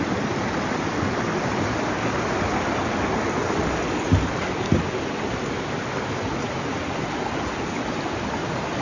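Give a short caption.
A creek flowing steadily over stones, an even rush of water.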